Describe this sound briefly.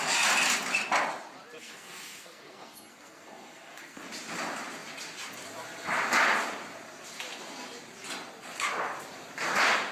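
Men's voices, loud in three spells of calling out, over low street background.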